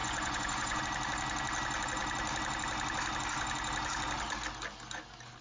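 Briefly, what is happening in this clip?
Janome Combi DX 502 sewing machine stitching a tight zigzag, running at a steady fast, even rhythm of motor and needle.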